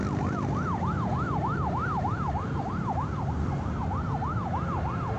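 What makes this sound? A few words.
siren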